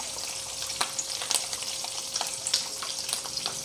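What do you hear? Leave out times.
Slabs of paneer shallow-frying in hot oil in a pan: a steady sizzle full of small irregular pops and crackles.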